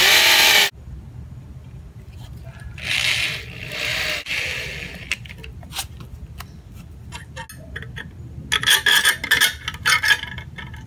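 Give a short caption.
Assembly of a metal bracket on a wood block.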